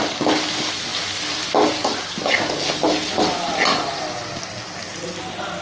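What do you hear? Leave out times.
Peanut and dal tempering sizzling in oil in an aluminium kadai.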